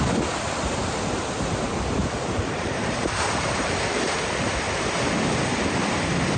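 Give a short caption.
Niagara River's class 6 whitewater rapids: a loud, steady rush of churning, breaking water.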